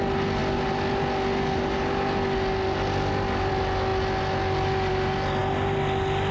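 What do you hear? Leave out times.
Racing swamp buggy's engine running hard at a steady pitch, heard from on board, with water spray and wind noise rushing over it.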